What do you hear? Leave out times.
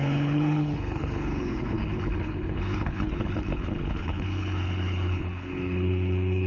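BMW M2's N55 turbocharged straight-six heard through its Akrapovic exhaust while driving.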